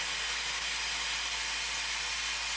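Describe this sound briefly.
Dyson Airwrap hair styler blowing air through its curling barrel, its fan turned down to the low setting: a steady rush of air with a thin high-pitched motor whine above it.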